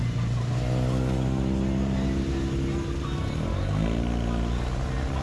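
Car engine running close by with a steady drone, then revving up about three and a half seconds in.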